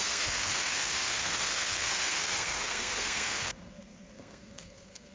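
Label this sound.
sizzling food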